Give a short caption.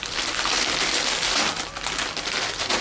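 Packaging crinkling and rustling as it is handled, full of quick crackles.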